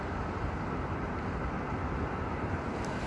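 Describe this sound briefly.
Steady urban background noise: a low, even hum of distant city traffic.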